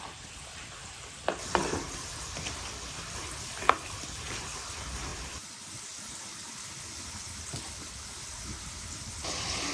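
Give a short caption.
Food sizzling as it fries in hot oil, a steady hiss broken now and then by sharp clinks and knocks of a utensil against the pan.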